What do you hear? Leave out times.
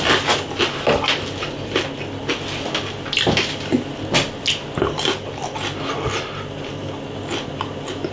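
A person biting into and chewing crispy battered chicken chunks: irregular crunches and mouth noises.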